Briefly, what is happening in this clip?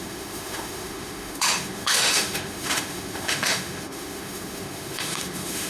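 Plastic clicks and cracks as the front and back covers of an Orpat HHB-187E hand blender's housing are pulled apart.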